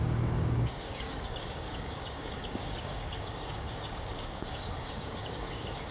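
A low steady rumble stops about half a second in. After it, insects keep up a high, rapid, repeated chirping over soft outdoor hiss.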